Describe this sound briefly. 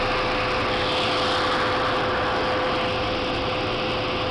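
Snowcat's diesel engine and tracks running steadily under load as the machine climbs, with a constant whine over the engine noise, heard from the cab.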